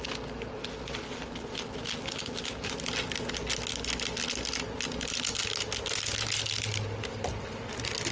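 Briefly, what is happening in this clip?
Instant-noodle cooking: plastic packets crinkling and being torn open in several spells, with crackling and bubbling from a pot of noodles in boiling water and a steady low hum underneath.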